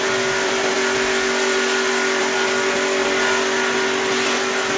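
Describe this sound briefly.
Steady motor hum with a whir, holding a few fixed pitches under a light hiss.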